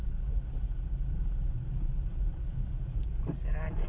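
Steady low rumble of a car's engine and tyres heard from inside the cabin as it rolls slowly along a wet street. A voice says a word near the end.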